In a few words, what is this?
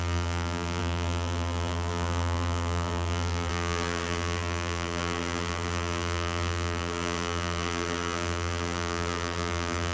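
boat engine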